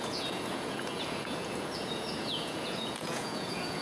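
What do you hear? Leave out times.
Small forest birds chirping.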